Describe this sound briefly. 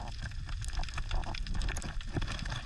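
Underwater sound picked up by an action camera during a speargun hunt in a rock crevice.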